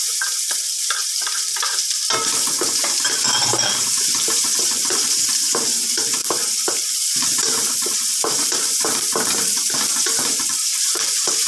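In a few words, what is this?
frying garlic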